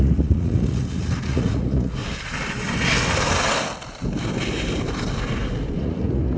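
Wind buffeting the microphone as a steady low rumble, with a louder rush of hiss from about one and a half to three and a half seconds in and a couple of sharp clicks near the end.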